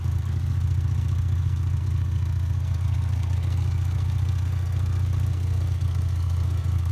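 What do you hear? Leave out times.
Honda TN360 kei truck's 360cc two-cylinder engine idling steadily through its twin chrome exhausts.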